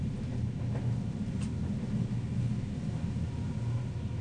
TRAIN INTERION OPEN WINDOW
Sound recording of the interior of a moving train with the compartment window open
rail, railroad